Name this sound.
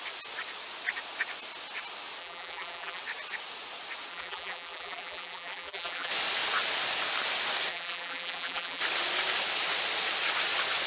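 creek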